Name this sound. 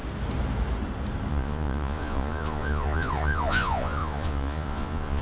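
siren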